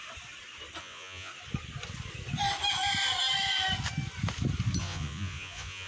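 A rooster crows: one long crow of about a second and a half in the middle, and another starting near the end.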